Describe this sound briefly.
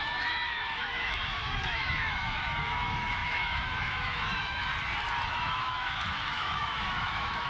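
Crowd of spectators shouting and cheering, many voices overlapping at a steady level, with some held high shouts standing out.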